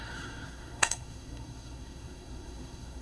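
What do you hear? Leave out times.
Two computer mouse clicks.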